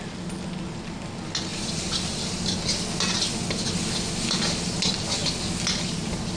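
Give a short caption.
Chicken fry sizzling in oil in a kadai while a metal ladle stirs it, scraping and clinking against the pan many times at irregular intervals.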